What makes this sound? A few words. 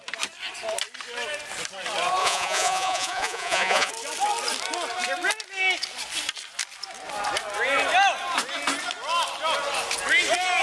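voices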